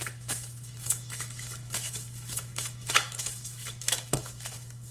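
A deck of reading cards shuffled by hand: the cards flick and slap together in quick, irregular clicks, with one sharper snap about two and a half seconds in. A steady low hum runs underneath.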